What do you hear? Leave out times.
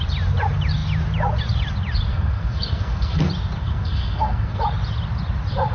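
Garden ambience of birds chirping.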